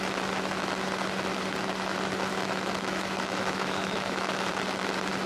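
Steady rain falling on a flooded street: an even hiss dense with small drop patters. A low steady hum runs underneath.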